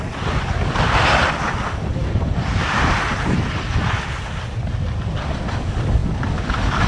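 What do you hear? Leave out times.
Wind rumbling on the microphone of a skier going downhill.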